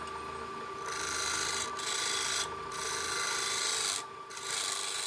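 Wood lathe running with a steady motor whine. About a second in, a hand turning tool starts cutting the spinning wooden disc with a loud scraping hiss. The cut goes in four passes with brief breaks between them.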